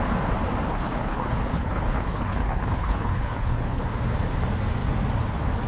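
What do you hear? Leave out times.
Road traffic.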